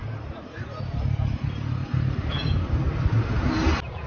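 Indistinct background voices over a low, uneven rumble.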